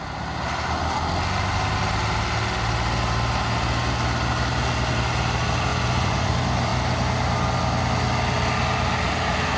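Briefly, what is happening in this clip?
Tractor diesel engines running hard and steadily while pulling a heavily loaded sugarcane trolley.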